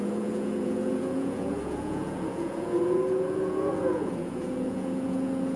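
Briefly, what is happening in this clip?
Isuzu Erga Mio city bus's diesel engine heard from inside the cabin, pulling away and accelerating.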